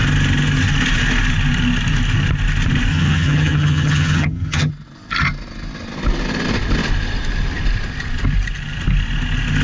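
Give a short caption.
A motor vehicle's engine running steadily under way, with rough low rumble and clatter.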